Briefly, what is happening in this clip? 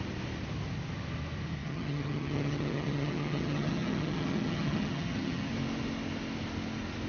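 Aprilia Tuono motorcycle engine heard from on board under riding, its revs rising and falling several times as it accelerates and eases off for bends.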